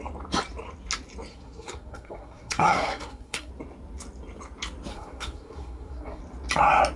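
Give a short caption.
Close-up chewing with many small wet clicks.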